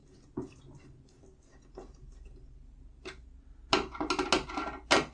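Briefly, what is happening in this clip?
Light clicking and rattling of hands working the screws of a CPU cooler mounting bracket on a motherboard: a few scattered clicks.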